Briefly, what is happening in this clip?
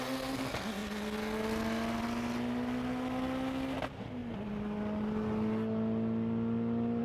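Turbocharged car engines of a single-turbo BMW 135i and an Evo X accelerating hard at full throttle, the pitch climbing through each gear and dropping briefly at upshifts.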